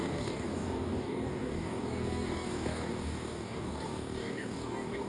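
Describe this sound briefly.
Several racing go-karts' small engines running together as the karts pass close by and carry on around the dirt oval, growing slightly fainter as they move away.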